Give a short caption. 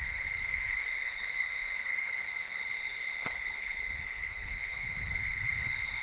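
A steady insect drone, one unbroken high tone.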